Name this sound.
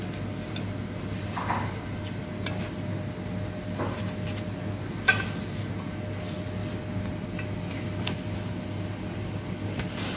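glass bowl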